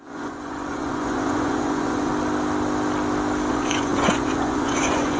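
A steady low machine hum of several fixed tones, beginning just after a brief moment of silence, with a faint click about four seconds in.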